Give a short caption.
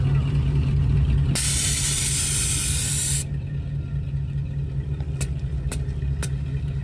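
Big classic American car's engine running at low speed as it pulls away, a steady low rumble.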